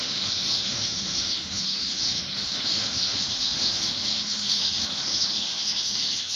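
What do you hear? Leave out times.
Flock of sparrows chirping in a dense, unbroken chorus while they settle into a tree to roost at dusk.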